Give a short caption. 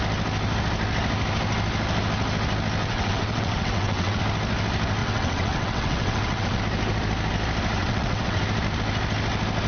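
Farm tractor's diesel engine running at steady revs under load, pulling in third gear with the power take-off turning a hay rake; a constant low engine hum.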